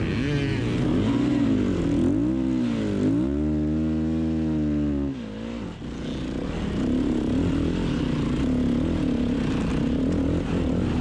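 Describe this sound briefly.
KTM 500 EXC dirt bike's single-cylinder four-stroke engine running hard, its revs rising and falling over and over.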